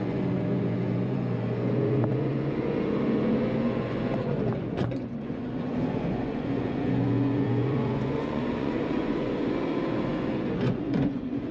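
Tractor engine of about 95 horsepower running steadily under heavy load while pulling a full slurry tanker. Twice, about four and a half seconds in and again near the end, the engine note drops with a sharp click and then climbs back up.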